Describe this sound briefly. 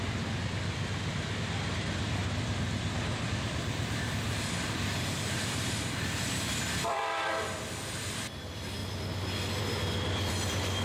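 Norfolk Southern diesel-electric locomotives running, with a steady low engine rumble and rolling wheels on rail.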